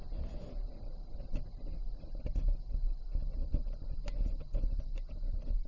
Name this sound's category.
Sound effects > Other